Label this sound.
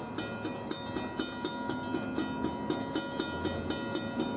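crossing bell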